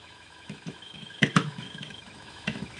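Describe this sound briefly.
Irregular light clicks and taps of small parts being handled and fitted by hand into a toggle switch's plastic housing, a few sharper clicks standing out among softer ones.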